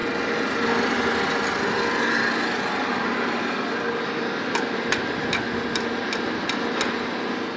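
ZCJK4-15 block-making machine running with a steady motor hum. About halfway through, seven sharp knocks come in quick, even succession, roughly two and a half a second.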